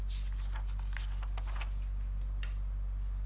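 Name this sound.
paper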